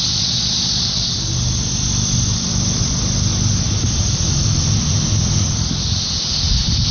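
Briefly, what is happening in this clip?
Steady, high-pitched chorus of summer insects, its pitch stepping up and down a few times, over a low rumble of flowing creek water.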